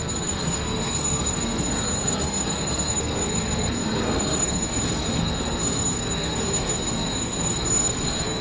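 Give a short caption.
Straight-line wire drawing machine running and drawing high-carbon steel wire at about 12 m/s. It makes a loud, steady mechanical noise with a high, steady whine over it.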